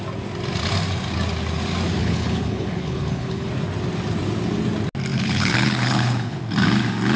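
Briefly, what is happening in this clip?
Rock bouncer buggy's engine revving hard in repeated rising and falling bursts as the buggy climbs rock ledges.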